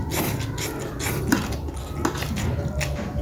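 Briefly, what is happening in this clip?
Close-up mouth sounds of eating fried instant noodles: slurping and steady wet chewing, with many short clicks and smacks. A metal fork and spoon scrape and tap among the noodles on a plastic tray.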